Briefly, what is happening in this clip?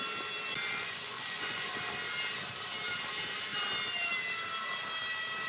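A wood lathe spinning a wooden blank while a turning tool scrapes and cuts it.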